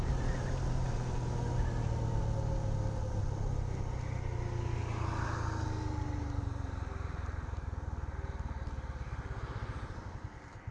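Motorcycle engine running on the move over wind and road noise; its note slides down as the bike slows, and near the end the slow, even beat of the engine's firing comes through.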